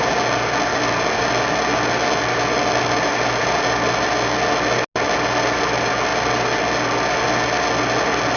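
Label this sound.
recording noise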